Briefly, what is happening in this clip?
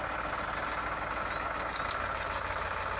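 Powertrac Euro 45 tractor's diesel engine running steadily as it pulls a puddler and leveler through a flooded paddy field. The sound jumps abruptly in level and tone several times.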